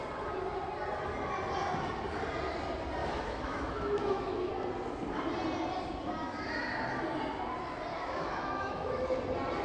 Divadlo v Dlouhé
school children leaving the theater performance in the passage.